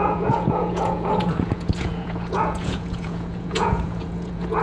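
A dog barking a few separate times in the background, over small clicks of food being picked up by hand.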